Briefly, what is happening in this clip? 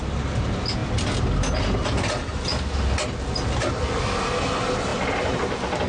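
Seaton Tramway's narrow-gauge electric tram running on its rails.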